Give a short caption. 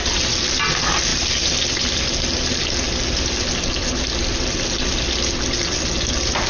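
Breaded salmon pieces deep-frying in a pot of hot oil.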